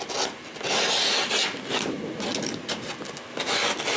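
Props being handled and slid into place on a tabletop set: irregular rubbing and scraping strokes with a few sharp clicks, loudest a little over a second in.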